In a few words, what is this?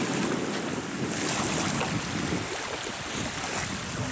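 waves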